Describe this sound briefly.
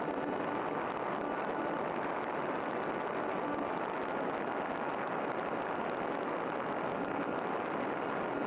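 Cessna 172M's four-cylinder Lycoming O-320 engine and propeller running steadily in flight, heard from inside the cabin with rushing air noise.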